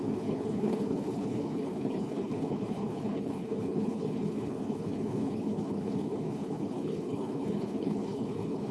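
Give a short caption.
JR West 323 series electric train running at steady speed, heard from inside a motor car: a steady rumble of wheels on rail, with a faint steady high whine from its Mitsubishi full-SiC MOSFET VVVF inverter and traction motors.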